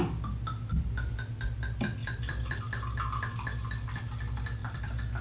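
Red wine poured from a glass bottle into a goblet: a thin, steady trickle with small ticks that keeps going for several seconds, after a few light knocks in the first two seconds.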